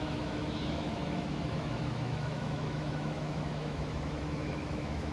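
Steady low mechanical hum with a few held low tones, shifting slightly in pitch partway through.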